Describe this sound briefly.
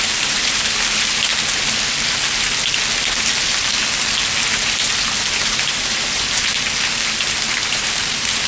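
Steady rain falling on leaves and wet ground: an even hiss with many single drops ticking out sharply above it.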